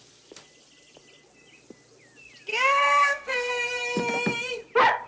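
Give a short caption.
A pet animal crying out.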